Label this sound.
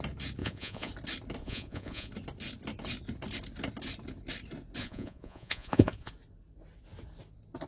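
ratchet wrench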